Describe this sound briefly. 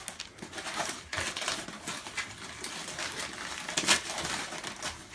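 Wrapping paper crinkling and tearing as a present is unwrapped by hand: irregular rustles and rips.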